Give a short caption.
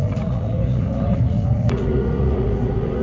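Electric train heard from inside the carriage as it gathers speed out of a station.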